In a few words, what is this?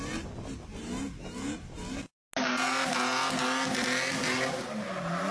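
jeep engine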